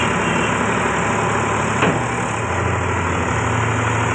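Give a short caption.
Mahindra 275 DI TU XP Plus tractor's three-cylinder diesel engine running steadily at idle.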